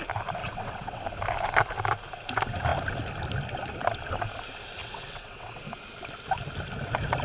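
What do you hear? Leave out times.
Scuba divers breathing through their regulators underwater: a steady muffled gurgle.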